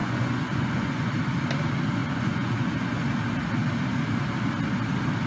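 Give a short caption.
Steady frying noise from a pan of pancit canton noodles and vegetables being stir-fried and tossed with a wooden spatula, with a faint click or two.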